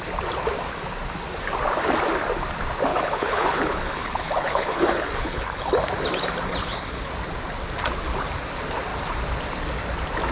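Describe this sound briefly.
Shallow stream running steadily over a rocky bed.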